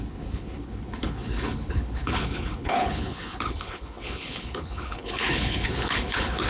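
Small hands rubbing and patting the stiff cardboard flap of a lift-the-flap board book on a wooden table: faint scrapes and soft taps, with a sharper tap about three seconds in.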